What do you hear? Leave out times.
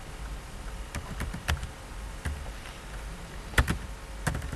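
Computer keyboard being typed on slowly: irregular, spaced-out single keystrokes.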